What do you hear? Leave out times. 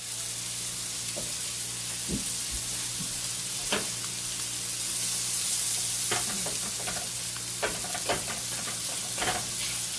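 Wild mushrooms sizzling in butter in a skillet, with a slotted spatula scraping and clicking against the pan as they are stirred.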